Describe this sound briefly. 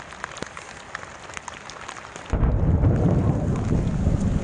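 Heavy rain with thunder.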